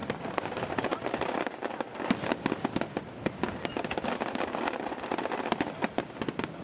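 Aerial fireworks display: a dense, unbroken barrage of bursting shells and crackling, many sharp pops every second over a low rumble.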